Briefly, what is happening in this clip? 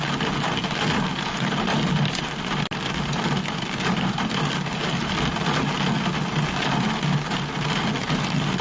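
Steady rain falling, a dense patter of drops hitting a wet surface.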